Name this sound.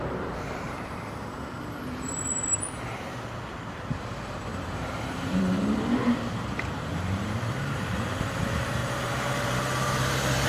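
sports car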